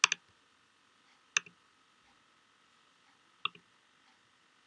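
Computer mouse clicks: a quick double click near the start, then single clicks about a second and a half and about three and a half seconds in.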